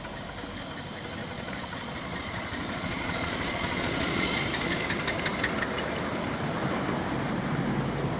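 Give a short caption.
Miniature steam locomotive hissing steam as it draws close.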